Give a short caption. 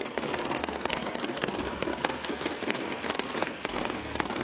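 Aerial fireworks bursting in rapid, overlapping bangs and crackle throughout, with a crowd of spectators talking underneath.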